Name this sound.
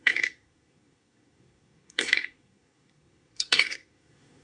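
toy parts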